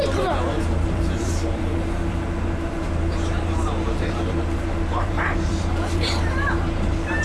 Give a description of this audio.
On the Vaporetto to Burano, a child is angry about his game console, Zoom H6